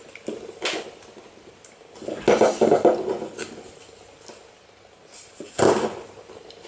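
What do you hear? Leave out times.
Small clicks, taps and scrapes of hard plastic as a tube-shaped action camera is handled and its parts are pressed together in a tight fit.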